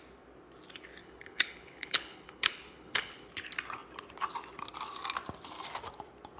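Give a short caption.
Slime being handled out of a plastic tub: a series of sharp clicks and pops from the tub and sticky slime.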